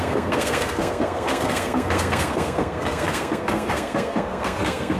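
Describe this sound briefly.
Battery-powered toy train running on a plastic track: its small motor whirring under a rapid clatter of wheels and couplings.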